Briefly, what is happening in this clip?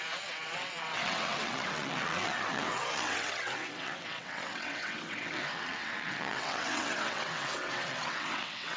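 Motocross bike engine running hard on the track, its pitch rising and falling as the throttle is opened and shut, over heavy wind rush.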